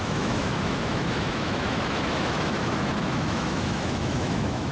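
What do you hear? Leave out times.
Ocean surf breaking and washing up a sandy beach.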